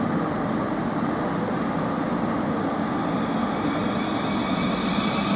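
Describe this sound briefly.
Train at a station platform.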